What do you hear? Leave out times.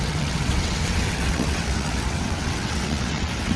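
Heavy rain on a city street with traffic: a steady hiss of rain and wet tyres, with a few sharp ticks.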